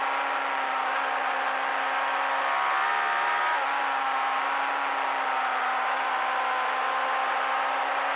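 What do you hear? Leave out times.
Suzuki GSX-R1000 superbike's inline-four engine running at high revs under a steady wind rush over the onboard microphone.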